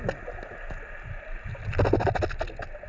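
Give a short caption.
Underwater sound picked up by a diver's camera.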